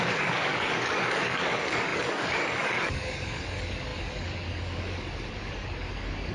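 Audience clapping in a hall, cut off suddenly about three seconds in by a low, steady street rumble of traffic.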